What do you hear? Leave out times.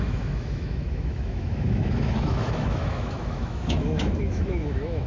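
Road traffic on a bridge.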